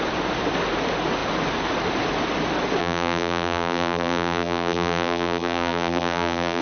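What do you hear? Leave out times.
Clark Fork River running fast and shallow over rocks, a steady rush of water with no let-up.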